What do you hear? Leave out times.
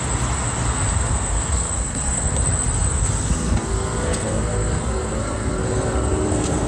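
Road traffic noise, a steady rumble, with a thin high-pitched whine over it.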